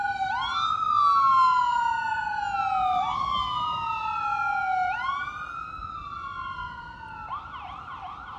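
Ambulance siren on an emergency run, going in long wail sweeps that each rise quickly and fall slowly. It is loudest a second or two in, then fades as it drives off, and about seven and a half seconds in it switches to a fast yelp.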